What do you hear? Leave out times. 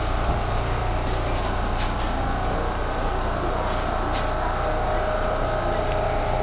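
R179 subway train running along the track, heard from inside the car: a steady low rumble with a steady whine and a few brief clicks.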